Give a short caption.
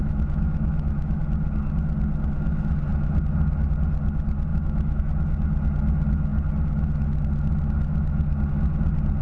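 Fishing boat's engine running steadily, a constant low hum with several steady tones and no change in speed.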